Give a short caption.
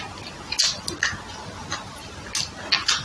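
Eating sounds from fried chicken being chewed: faint scattered smacks and clicks.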